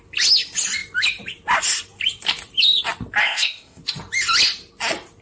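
Budgerigar chattering: a quick, unbroken string of short squeaky chirps and warbles.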